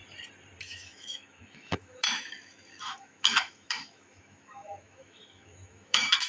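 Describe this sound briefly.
A metal spatula and spoon clinking and scraping against a plate as a slice of food is slid onto it and set down. There are scattered light clinks.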